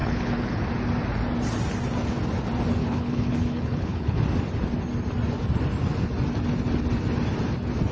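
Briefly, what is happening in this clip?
Traffic noise on a city avenue: steady road noise with a low engine drone that comes and goes.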